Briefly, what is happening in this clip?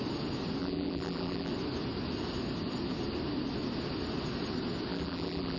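Steady rush of jet engine and airflow noise inside a flying F/A-18 fighter's cockpit, a deep even roar with no change in pitch.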